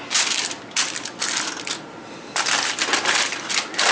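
Aluminum foil crinkling and crackling as hands press and crimp it down over the edges of a baking dish, in irregular bursts with a brief lull about two seconds in.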